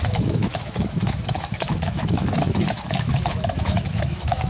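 Several horses walking close by, their hooves making many short uneven clip-clops over a steady low rumble.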